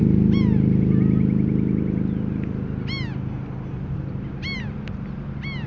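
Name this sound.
gull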